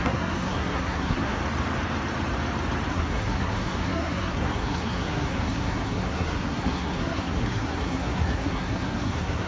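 A car engine idling steadily at close range.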